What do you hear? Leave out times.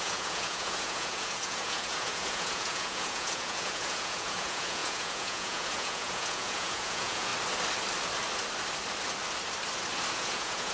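Steady rain falling on the leaves of dense trees and undergrowth: an even hiss that holds at one level throughout.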